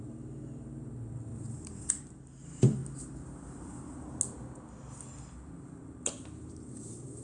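Plastic squeeze bottles of craft paint being handled: their flip-top caps click open and shut, four sharp clicks in all. The loudest, about two and a half seconds in, has a low knock, as a bottle is set down on the table.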